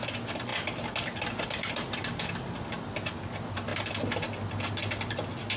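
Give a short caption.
A ratchet wrench clicking in short irregular runs, with a few louder metal clinks, as the throttle body's mounting nuts are run down onto their studs. A steady low hum underneath.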